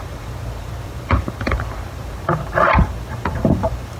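Hands handling a small toy or object: a handful of scattered knocks, taps and rustles, the loudest about three seconds in.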